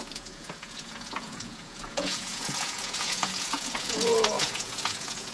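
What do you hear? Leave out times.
Pieces of meat sizzling in hot oil in a frying pan on a gas hob, with sharp clicks of metal tongs against the pan as they are turned.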